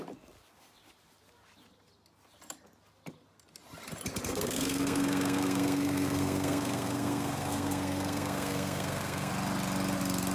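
Petrol walk-behind rotary lawnmower engine starting about three and a half seconds in, quickly coming up to speed and then running steadily.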